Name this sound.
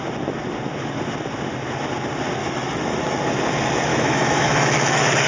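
diesel locomotive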